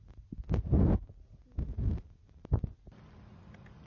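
Low thumps and rustling in three bursts, the loudest about a second in and a sharper knock near three seconds: handling noise from a hand-held phone's microphone.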